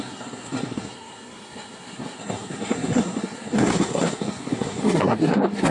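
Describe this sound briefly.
Rushing wind and water noise from a moving boat.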